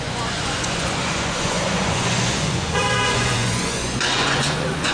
Soundscapes > Urban
LNDN SOUNDS 042
Recordings from near a street market stall in a mostly Indian / Bangladeshi neighborhood of London. Quite noisy and chaotic. Recorded with a Zoom H6
neighbourhood, city, bustling, market, london